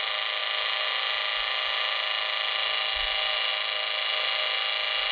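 Lightsaber idle hum played by a Proffieboard v2.2 sound board through its 28 mm bass speaker: a steady electric buzzing drone that holds level without change.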